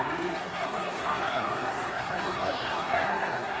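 Indistinct background chatter of a crowd of spectators and teammates in a gym, with a man beginning a loud shout right at the end.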